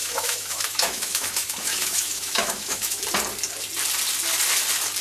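Asparagus, shimeji mushrooms and garlic sizzling in oil in a frying pan being stir-fried, with the pan shaken on the burner and scraped by a spoon, giving a steady hiss broken by scrapes and knocks, two of them louder in the middle.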